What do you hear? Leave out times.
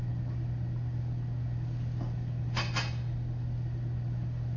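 Steady low hum of a kitchen extractor hood fan.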